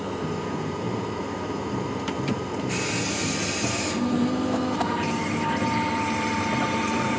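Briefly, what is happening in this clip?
Push-button coffee vending machine running as it brews an espresso.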